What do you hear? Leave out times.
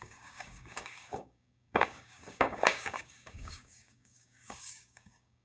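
Page of a hardcover picture book being turned and the book handled: paper rustling.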